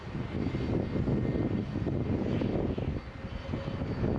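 Jet airliner's engines running: a steady low rumble with faint high tones above it, easing slightly a little after the middle.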